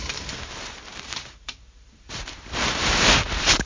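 Handling noise from a phone being carried with its lens covered: its microphone rubbing and scraping on cloth. The rubbing dies down briefly before halfway, then comes back louder with a few sharp knocks.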